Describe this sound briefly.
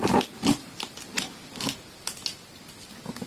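Packing tape being cut and torn off the top of a cardboard box, in short scattered tearing and crinkling noises.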